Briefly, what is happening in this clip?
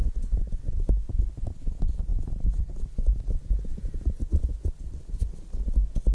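Hands rubbing directly on the microphone for an ASMR ear trigger.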